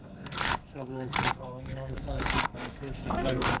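A knife slicing through a raw onion on a plastic cutting board, a few crisp cuts about a second apart.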